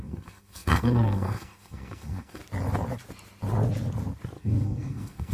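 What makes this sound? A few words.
dog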